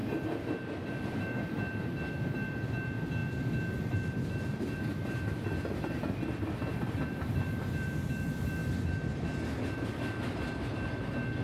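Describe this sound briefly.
Double-stack intermodal container train rolling past: a steady rumble and clatter of steel wheels on the rails as the well cars go by, with a thin, steady high-pitched tone over it.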